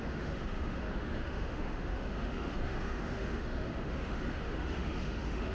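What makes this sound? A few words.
monorail train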